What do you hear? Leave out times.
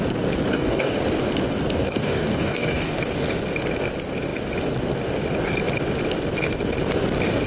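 Steady rush of wind over a helmet-mounted camera during a downhill ski run, mixed with the skis sliding on snow.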